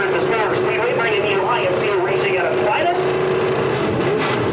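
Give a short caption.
Stock car engine running steadily at idle.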